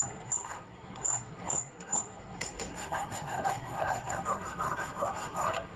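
Round hand file rasping back and forth over the outer curve of a cast steel buckhorn rear sight held in a vise, cleaning up burrs left from the casting. It starts as a few short, quick strokes, then from about two and a half seconds in becomes a steady run of faster filing.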